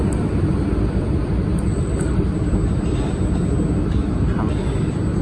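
Steady low rumble of running machinery, even throughout with no distinct events, around an automatic laser welding machine at work on a bearing and shaft.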